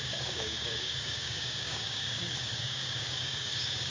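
A steady, high-pitched chorus of insects droning without a break, over a low steady hum.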